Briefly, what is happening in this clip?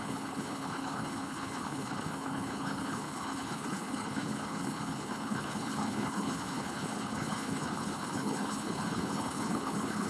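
Case IH 9230 Axial-Flow combine harvester cutting oilseed rape: a steady drone of diesel engine and threshing machinery with a thin high whine, slowly getting louder as the machine comes closer.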